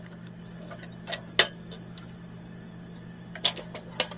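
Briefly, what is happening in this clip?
Drawers of a small steel mini toolbox handled by hand, slid and pushed shut, with scattered clicks, clinks and knocks from the metal and the bits in their inserts.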